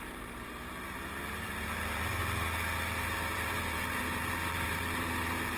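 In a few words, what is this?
paramotor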